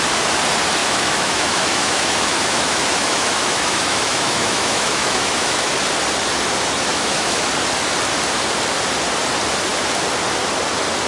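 Swift mountain river rushing over a rocky bed: a steady, even sound of running water.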